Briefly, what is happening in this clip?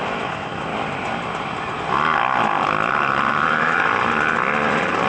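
Dirt bike engines running at a race start.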